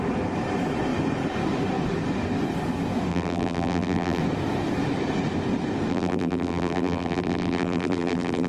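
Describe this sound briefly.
Passenger coaches rolling past over pointwork on a curve: a loud, steady rumble of steel wheels on rail, with thin squealing tones from the wheels.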